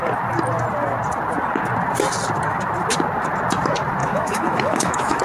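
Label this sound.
tennis ball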